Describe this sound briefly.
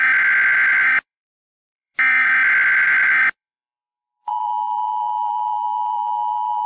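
Emergency Alert System header.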